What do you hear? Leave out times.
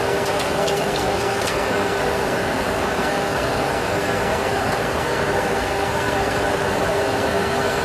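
Steady cockpit hum of a Boeing 737 Classic full flight simulator, a level engine-and-airflow drone holding several fixed tones.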